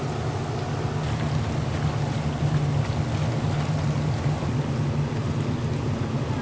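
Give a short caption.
Battered squid and other twigim sizzling in a pot of hot deep-frying oil: a steady crackling hiss over a steady low hum.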